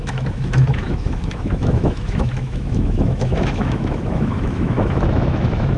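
Wind rushing over the camera's microphone with water splashing against the hull of a Weta trimaran sailing slowly, with frequent short knocks and slaps.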